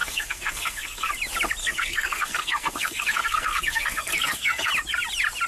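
A flock of month-old Black Jersey Giant meat chicks peeping continuously, many short, falling cheeps overlapping.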